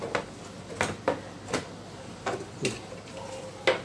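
Irregular hard plastic knocks and clatter, about seven in all, as the loosened plastic back cover of an LED TV is handled and set against the set; the loudest knock comes near the end.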